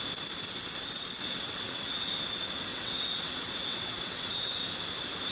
Iracambi - setled night
recorded at Iracambi, a NGO dedicated to protect and grow the Atlantic Forest